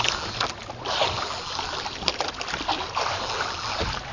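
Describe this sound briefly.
Steady wind and sea-water noise around a small outrigger fishing boat, rising and falling.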